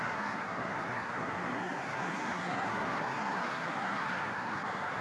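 Steady road-traffic noise: an even hiss of cars and trucks on a street, with no single vehicle standing out.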